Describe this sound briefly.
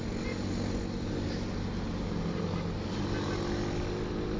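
Motorcycle engine running steadily at cruising speed, its pitch rising and falling slightly with the throttle, under a constant rush of wind and road noise.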